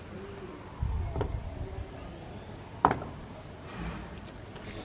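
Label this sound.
stone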